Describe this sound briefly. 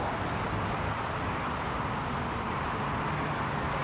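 Jet noise from an Airbus A330-300's Rolls-Royce Trent 772B engines as it climbs away.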